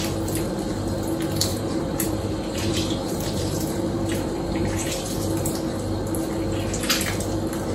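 Lemon half squeezed by hand over a bowl of chopped garlic scapes: faint, scattered drips and squelches of juice, over a steady low hum.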